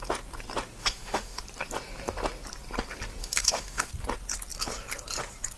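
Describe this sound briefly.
Close-miked chewing and biting of firm raw shellfish slices.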